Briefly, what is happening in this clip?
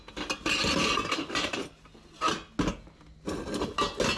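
Stainless-steel pots, pans and lids clanking and scraping against each other as they are rummaged through in a cardboard box: many irregular clinks and knocks.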